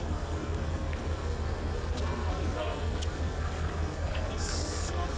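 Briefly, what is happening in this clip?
Steady low outdoor rumble of street noise.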